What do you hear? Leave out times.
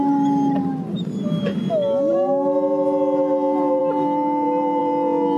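People and 16-week-old Hudson Bay wolf pups howling together in a chorus.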